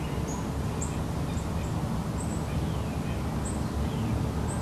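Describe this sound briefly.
Wooded-yard ambience.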